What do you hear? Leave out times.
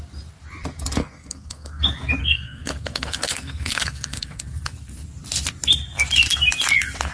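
Scissors snipping and a plastic candy wrapper crinkling as it is cut and folded, in a series of sharp clicks.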